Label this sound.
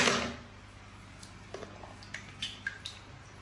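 water splash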